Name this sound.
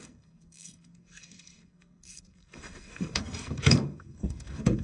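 boat hull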